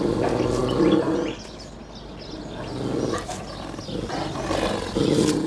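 Great Dane growling deeply at a person, in repeated long menacing bouts.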